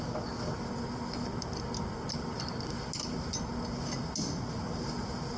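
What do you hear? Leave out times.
Sharp metallic clicks from a chuck key turning in a lathe's four-jaw chuck as the jaws are loosened and the part is handled. About five separate clicks come over a steady low hum.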